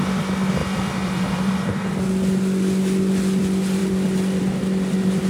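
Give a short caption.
Yamaha 90 hp outboard motor running at speed, pushing an inflatable boat across open water.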